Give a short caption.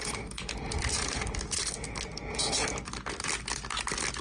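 A sealed 2022 Panini Prizm football card pack being torn open by hand, its wrapper crinkling in quick, irregular crackles.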